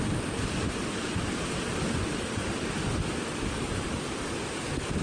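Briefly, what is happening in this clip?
Rough sea surf breaking and washing over a black volcanic rocky shore: a steady, continuous rush of waves and churning foam.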